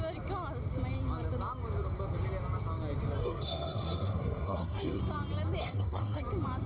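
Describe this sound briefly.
Voices talking over a steady low rumble of road traffic.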